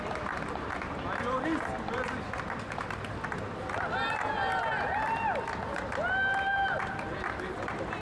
Frankrijklei, Antwerpen, Belgium - Antwerp Night Marathon
This is a continuous recording of the crowds cheering on the runners of the Antwerp Night Marathon, and some of the honking of frustrated car drivers stuck in a traffic jam on the other side of the street. I used a Sony PCM-D100 for this and exported with minimal processing.